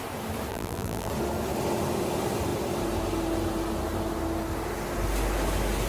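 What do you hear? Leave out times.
Ocean surf washing up a sandy beach.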